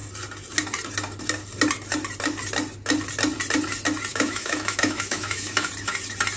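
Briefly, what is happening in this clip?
Wire whisk beating curd in a stainless steel bowl: rapid, steady scraping and clinking of the wires against the metal, whipping the curd smooth.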